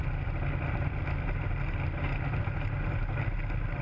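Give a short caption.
Rotax 503 two-stroke twin driving a three-blade Warp Drive propeller on a Hy-Tek Hurricane 103 ultralight, running at low throttle while taxiing.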